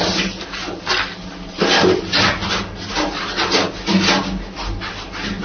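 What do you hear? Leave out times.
Trowel scraping cement tile adhesive in many short, irregular strokes.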